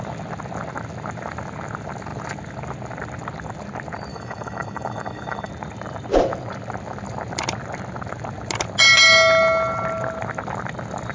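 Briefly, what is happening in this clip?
Fish curry boiling steadily in a metal kadai.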